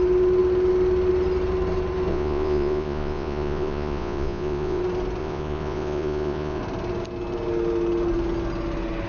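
Interior of a Hamburger Hochbahn city bus on the move: the engine runs with a low hum and a steady whine that sags a little in pitch about halfway through. A second tone comes in near the end.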